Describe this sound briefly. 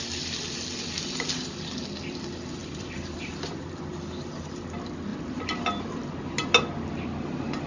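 Chicken pieces sizzling in butter in a non-stick frying pan while a wooden spatula stirs them.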